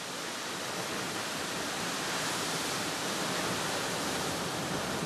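Hurricane-force wind and driving rain in a hurricane eyewall: a loud, dense, steady rushing that swells up over about the first second and then holds.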